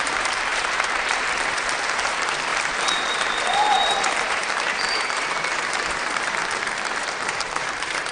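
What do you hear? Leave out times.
Audience applauding steadily.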